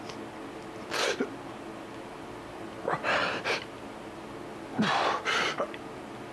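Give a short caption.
A man breathing hard through a set of incline barbell bench presses.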